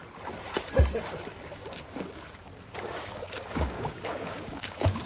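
Water splashing and sloshing, with a few dull low thumps.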